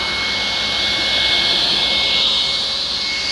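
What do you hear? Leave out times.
Sliding table saw running with a steady high whine.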